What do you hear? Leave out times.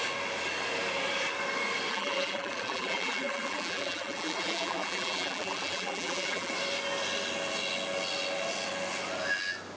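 Hiteco 20 kW spindle of a gantry 5-axis CNC router milling a foam boat hull mould: a steady high-pitched whine from the spinning cutter over a hiss of foam being cut.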